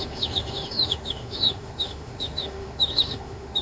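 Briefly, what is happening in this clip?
A brood of baby chicks peeping.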